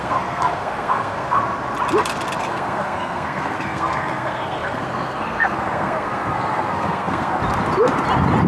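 Dogs barking and yelping in short calls, faint against steady outdoor background noise, with a louder burst of sound near the end.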